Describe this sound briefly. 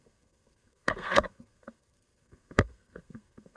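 A climber's hands, rock shoes and gear knocking and scraping on limestone: a string of irregular sharp knocks.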